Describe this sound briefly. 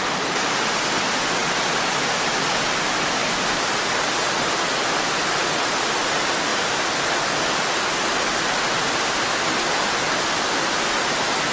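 Waterfall pouring over a rock ledge and cascading down rocky steps: a steady, unbroken rush of falling water.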